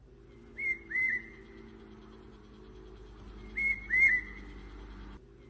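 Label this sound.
whistle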